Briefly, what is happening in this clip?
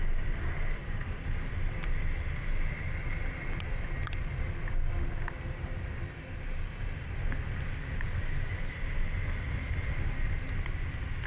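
Onboard riding noise from a Kymco Like 125 scooter on a rain-wet road: a steady rush of wind and wet-road noise over a low rumble, with scattered sharp ticks.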